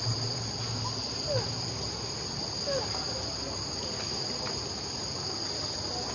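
Steady high-pitched drone of forest insects, two even tones held without a break, with a couple of faint short chirps in the background.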